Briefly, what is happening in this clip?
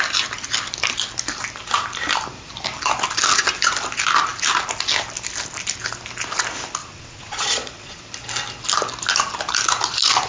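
A dog crunching and chewing hard, dry pasta snack pieces: a fast, irregular run of crisp crunches.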